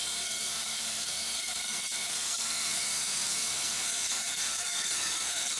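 Heretic 2" x 72" belt grinder running free at top speed, around 7,000 surface feet per minute, with nothing held to the belt: a loud, steady hiss.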